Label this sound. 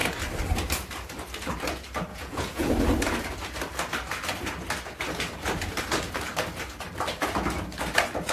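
pigeon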